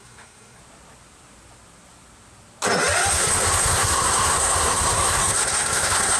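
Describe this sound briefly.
A Kohler Command V-twin lawn tractor engine is cranked by its electric starter, primed with carburetor cleaner sprayed into the carburetor throat because it won't start on its own fuel.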